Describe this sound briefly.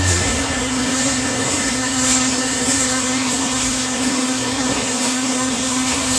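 Steady electrical or mechanical hum of a running machine.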